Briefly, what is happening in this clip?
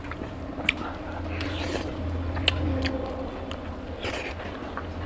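Close-miked wet eating sounds of a man eating mutton curry and rice by hand.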